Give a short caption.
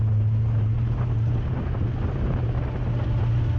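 Dune buggy engine running steadily at speed over sand, a strong low hum with a broad rushing noise over it.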